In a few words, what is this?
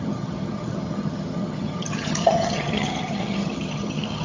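liquid pouring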